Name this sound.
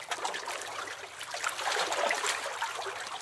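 water lapping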